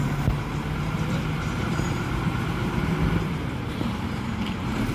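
Tipper truck's diesel engine running steadily while it unloads soil, with one sharp knock about half a second in.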